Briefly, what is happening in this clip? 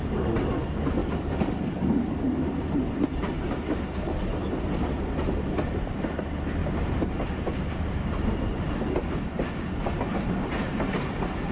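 Passenger train coaches running along the track at speed: a steady rolling rumble with the steel wheels clattering on the rails.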